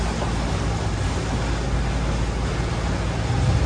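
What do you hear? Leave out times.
Pickup truck engine running with a steady low hum as it tows a fuel trailer in, under a haze of wind noise.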